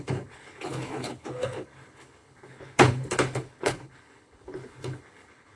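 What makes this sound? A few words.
embroidery machine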